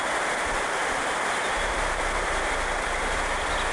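Steady rushing hiss of a flowing river, with wind rumbling on the microphone off and on.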